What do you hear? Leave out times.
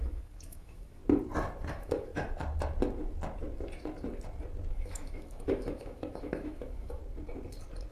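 Wet, sticky mouth sounds of eating a thick grey chalk paste: lip smacks and squelches, with a spoon clicking against the plastic bowl now and then.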